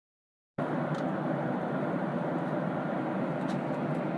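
Jet airliner cabin noise: the steady rush of the engines and airflow at cruise. It starts abruptly about half a second in, after a short stretch of silence.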